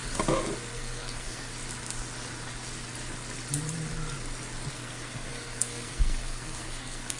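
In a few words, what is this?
sizzling food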